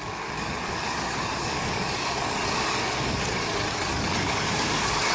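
Tractor engine running as it drives up close, growing steadily louder.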